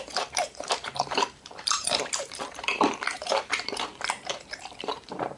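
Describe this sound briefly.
Close-up wet chewing and mouth smacking of cooked large octopus, with irregular squelchy clicks throughout.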